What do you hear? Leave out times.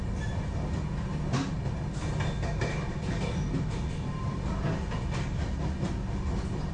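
Tejas Express running through a station without stopping, heard from inside the coach: a steady low rumble with irregular clicks of the wheels passing over rail joints.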